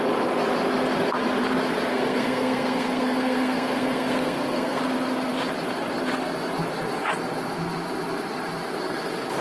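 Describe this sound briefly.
Steady engine and road noise from inside a moving minibus.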